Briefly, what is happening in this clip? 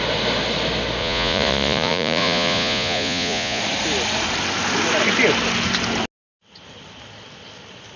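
Small car driving through floodwater: a steady rush of water spray and tyre noise over the engine's low hum.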